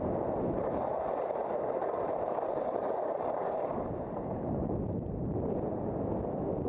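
Steady rushing noise of skiing downhill: skis sliding and scraping over packed snow, mixed with wind rushing over the helmet camera's microphone.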